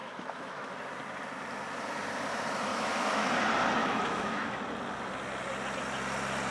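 Two cars driving past in turn, a Land Rover SUV and then a Ford people carrier: tyre and engine noise swells to its loudest about four seconds in, eases, then rises again near the end as the second car comes by with a low engine hum.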